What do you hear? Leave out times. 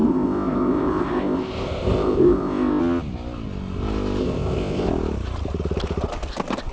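Four-stroke Honda CRF250 dirt bike engine pulling up a steep dirt trail, its revs rising and falling with the throttle and gear changes.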